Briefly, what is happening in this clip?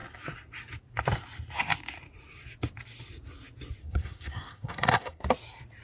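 Patterned cardstock being folded along its score lines and creased with a bone folder.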